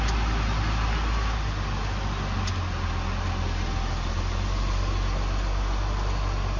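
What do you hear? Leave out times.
Heavy diesel engine running steadily.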